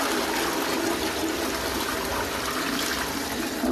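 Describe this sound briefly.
Ceramic toilet flushing.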